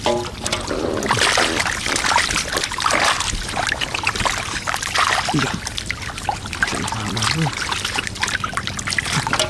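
Hands splashing and sloshing through shallow muddy water among grass, with water trickling and dribbling, as catfish are felt for and caught by hand.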